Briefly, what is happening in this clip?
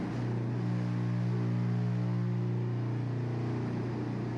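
Automatic wooden-pallet feeder and conveyor of a concrete block production line running.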